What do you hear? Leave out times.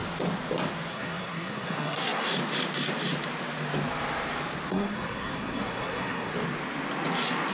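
Cordless drill/driver running bolts through a metal transom plate into threaded inserts moulded into a plastic hull. A motor hum is heard.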